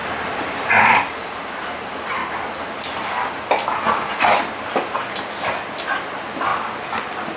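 A dog gives one short bark about half a second in, then a run of short clicks and scuffles as two dogs play together.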